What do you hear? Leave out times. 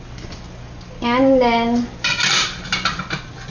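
Metal spoon clinking and scraping against a stainless steel saucepan while stirring a thick vegetable sauce.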